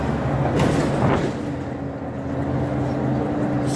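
Bus engine and road noise heard from inside the moving bus: a steady low rumble, with two short noisy bursts about a second in and a steady hum settling in after that.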